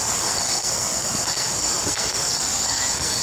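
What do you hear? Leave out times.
Insects singing outdoors.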